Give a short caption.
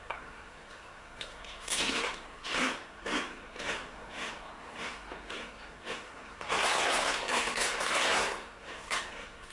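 Crinkling of a plastic snack bag as a hand reaches in.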